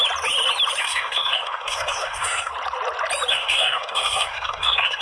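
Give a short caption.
Orange-headed thrush (anis merah) singing in bursts of quick, rising and falling whistled notes, separated by short pauses, over a steady rush of running water.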